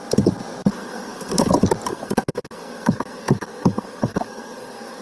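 Typing on a computer keyboard: irregular keystrokes, some single and some in quick little runs, with short pauses between them.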